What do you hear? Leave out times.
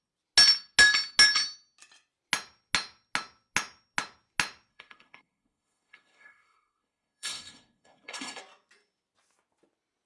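Blacksmith's hand hammer striking a red-hot steel bar on an anvil, in runs of evenly spaced blows, each with a short metallic ring.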